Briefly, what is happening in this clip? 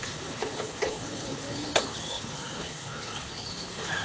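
A few sharp clicks and taps as a tool works at the yellow pressure switch of an air compressor.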